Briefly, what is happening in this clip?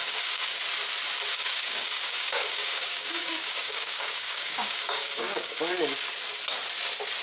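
Broccoli sizzling in canola oil in a very hot wok, with a wooden spoon stirring it and now and then knocking and scraping against the pan.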